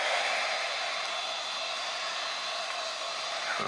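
Steady, even hiss of background room noise, with no distinct event in it.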